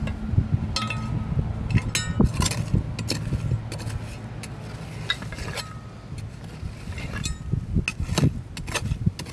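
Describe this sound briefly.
A small hand pick and a hand trowel dig into rocky soil and stone.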